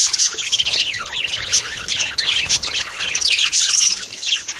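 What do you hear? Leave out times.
A flock of budgerigars chattering.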